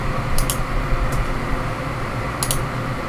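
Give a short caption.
Scattered clicks of a computer mouse, a handful of them, several in quick pairs like double-clicks.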